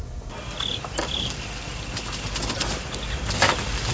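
Outdoor farmyard ambience: a steady background hiss over a low rumble, with a couple of short bird chirps about a second in.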